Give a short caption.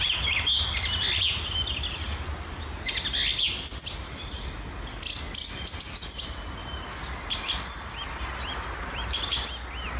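Several small songbirds chirping and singing in short, scattered phrases.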